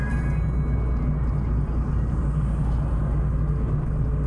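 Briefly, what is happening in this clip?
Chevrolet Astra cabin noise at highway speed: a steady low rumble of engine and tyres on the road, heard from inside the car while it eases off from about 70 to 63 km/h.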